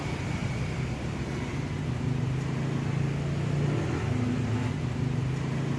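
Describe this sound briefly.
A motor vehicle engine running.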